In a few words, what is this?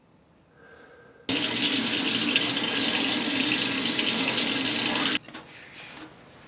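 water tap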